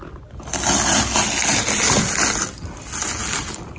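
Metal scraper blade scraping dried foam and adhesive residue off the inside of a plastic hardtop roof panel, a dry rasping noise in long strokes.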